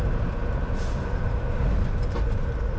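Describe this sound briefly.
Volvo semi-truck driving, its engine and road noise making a steady low rumble with an even drone.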